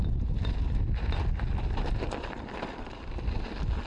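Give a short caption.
Mountain bike riding fast down a dirt trail: wind buffeting the mic, with a continuous rattle of clicks and knocks from the bike jolting over bumps.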